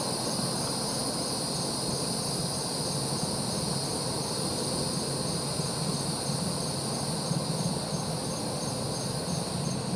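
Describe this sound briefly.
Night insect chorus: crickets trilling steadily at several high pitches, one a fast, even pulse.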